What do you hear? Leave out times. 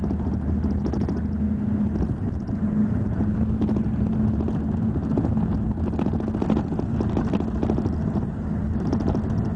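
A motor vehicle in motion, its engine running with a steady low hum under continuous road noise, with scattered light rattles and clicks.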